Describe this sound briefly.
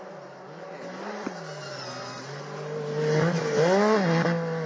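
Racing snowmobile engine running at speed with a steady high drone.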